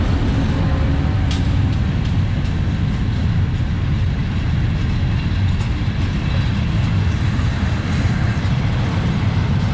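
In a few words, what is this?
freight train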